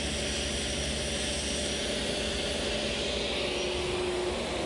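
Portable table saw running with a steady motor whine while a panel-cutter sled carries a sheet of melamine through the blade, making a square crosscut.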